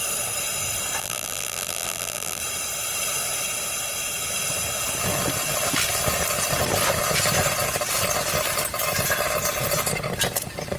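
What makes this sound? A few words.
lantern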